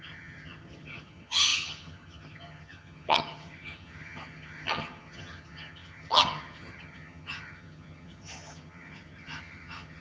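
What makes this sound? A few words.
dog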